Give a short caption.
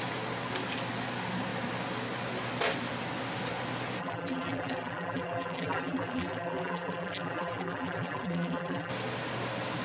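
A utensil stirring shrimp, spinach and tomato sauce in a wok, clicking against the pan a few times.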